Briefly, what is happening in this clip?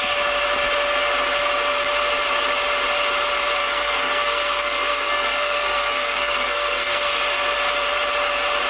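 AMA 714B mini lathe running steadily.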